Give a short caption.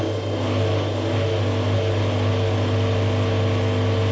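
Front-loading washing machine running with laundry turning in the drum: a steady motor hum.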